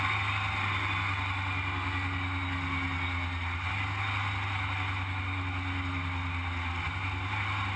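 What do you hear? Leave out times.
Sandrail's engine running steadily while driving on the road, with air rushing past the open frame.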